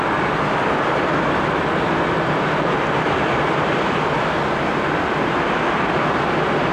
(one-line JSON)
{"title": "MSP Airport Terminal 1 Ramp - MSP Airport - 12R Operations from Terminal 1 Ramp", "date": "2022-01-13 15:30:00", "description": "The sounds of landings and take offs on runway 12R at Minneapolis/St Paul international airport from the Terminal 1 parking ramp. The sounds of the airport ramp and car traffic leaving the terminal can also be heard.\nRecorded using Zoom H5", "latitude": "44.88", "longitude": "-93.21", "altitude": "253", "timezone": "America/Chicago"}